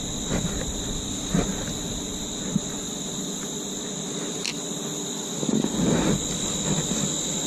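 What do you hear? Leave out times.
Steady high chorus of crickets, with scattered clicks and rustles of a spinning reel and line being handled.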